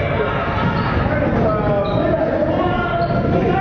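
Sounds of a basketball game in a gymnasium: a basketball bouncing on the court amid raised, wavering voices from players and spectators, all echoing in the large hall.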